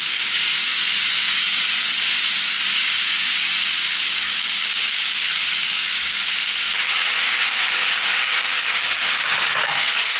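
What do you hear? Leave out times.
Raw ground beef pressed onto a flour tortilla sizzling beef-side down in a hot frying pan.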